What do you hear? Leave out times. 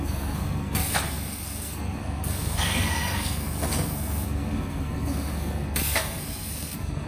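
Vertical powder packing machine running.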